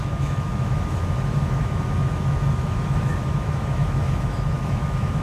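Steady low hum of factory machinery, with a thin steady high tone above it and a few faint clicks.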